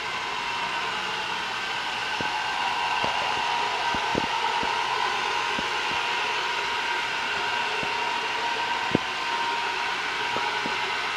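iRobot Roomba robot vacuum cleaner running across a tile floor: a steady motor whine, with a few short sharp clicks now and then, the loudest about nine seconds in.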